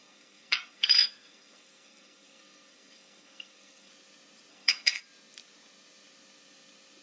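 Small glass spice bowls clinking sharply as spices are tipped into the pan: a pair of clinks about half a second in, and another pair near five seconds in. A faint steady hum runs underneath.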